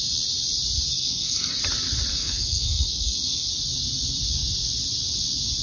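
Steady high-pitched hiss of an insect chorus, with a faint uneven low rumble underneath.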